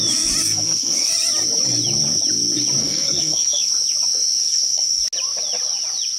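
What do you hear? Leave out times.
Domestic chickens clucking.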